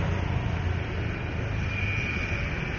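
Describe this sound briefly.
Road traffic going by.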